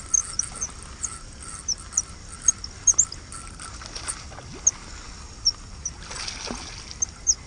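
Small birds chirping: short, high, irregular calls scattered over a faint outdoor background, with a brief soft rush of noise about six and a half seconds in.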